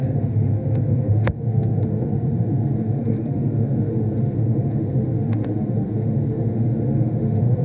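Steady low rumble of a Boeing 777 airliner cabin, the engines and airflow heard from inside. A sharp click comes about one and a half seconds in and a smaller one about five and a half seconds in.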